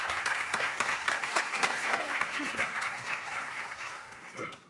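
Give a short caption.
Audience applauding.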